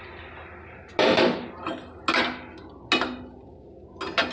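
Metal kitchenware clanking: four or five sharp knocks with a short ring, about a second apart, over the faint fading sizzle of water just poured into hot oil in a kadai.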